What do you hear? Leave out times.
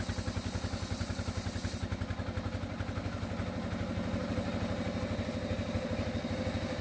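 Large band sawmill running as a mango wood slab is fed through the blade: a loud, steady mechanical drone with a fast, even pulsing from the drive.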